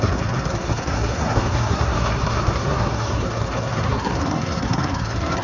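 The Little Puffer miniature steam train running: a steady, rapid clattering rumble with a constant low hum underneath.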